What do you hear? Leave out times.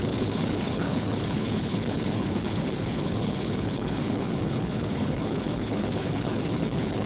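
Steady cabin noise of a Boeing 737 jetliner on its landing approach: jet engines and rushing airflow at an even level, with a faint high whine over it.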